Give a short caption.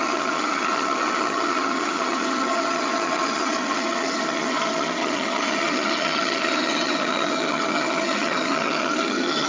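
Babington waste-oil burner running steadily: a constant rushing roar of the atomised oil flame and the compressed-air jet, with a few steady tones underneath.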